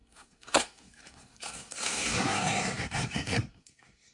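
Rigid cardboard mailer envelope being torn open along its sealed flap: a sharp click a little under a second in, then a continuous tearing rip lasting about two seconds.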